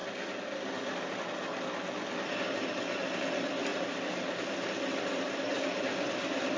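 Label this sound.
metal lathe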